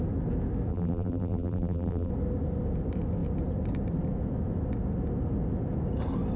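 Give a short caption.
Cabin noise inside an Airbus A321 at takeoff: the jet engines run steadily at takeoff thrust with a low rumble through the airframe, during the takeoff roll and climb-out.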